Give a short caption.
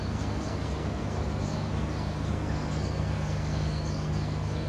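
Steady low engine drone of a passing coast guard patrol ship, with birds chirping repeatedly over it.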